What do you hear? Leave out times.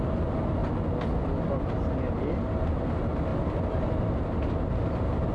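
Steady engine and road noise inside a coach bus's cab while it cruises at highway speed, a constant low rumble with no breaks.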